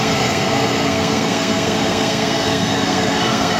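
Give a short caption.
Volvo crawler excavator's diesel engine running steadily as the machine drives its tracks up onto a truck bed.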